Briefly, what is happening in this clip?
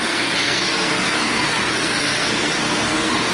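Upright vacuum cleaner running steadily while pushed back and forth over carpet, its sound swelling a little with each stroke.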